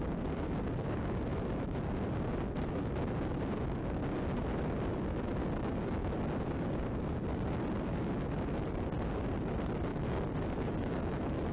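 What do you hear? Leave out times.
Wind rushing over the microphone of a roof-mounted Polaroid Cube action camera on a car at highway speed, 60 to 80 mph: a loud, steady, deep rush with no breaks.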